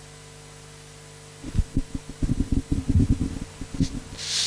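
Steady mains hum through the hall's PA, then, from under two seconds in, a quick run of loud low thumps and knocks: handling noise from a microphone being picked up and moved. A short hiss comes near the end.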